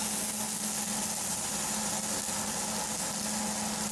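Seasoned cobia pieces sizzling steadily on a hot ridged grill pan, over a steady low hum.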